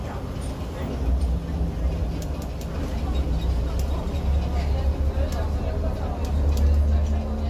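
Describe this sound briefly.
Jelcz 120M/3 city bus heard from inside the cabin while driving.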